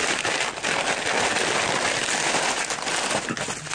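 Packaging wrap crinkling and rustling as it is pulled open by hand to unwrap small metal parts, with a few sharper crackles along the way.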